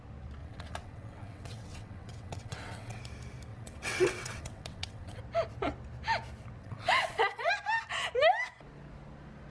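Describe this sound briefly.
A woman's high-pitched squeals and gasping laughs.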